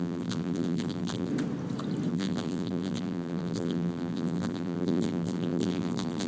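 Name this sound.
puppy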